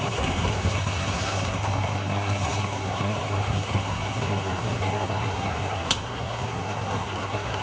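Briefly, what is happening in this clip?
Wood lathe running with a steady hum while a hand chisel cuts the spinning wooden blank, a continuous scraping hiss of the cut.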